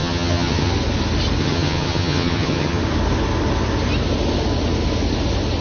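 Steady, loud rushing noise of a running machine, unbroken and unchanging.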